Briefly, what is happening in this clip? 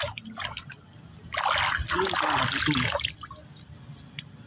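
Water splashing and dripping.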